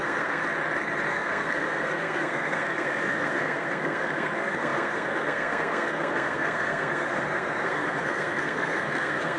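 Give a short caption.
Large gas torch burning with a steady, loud rushing hiss that holds unchanged throughout.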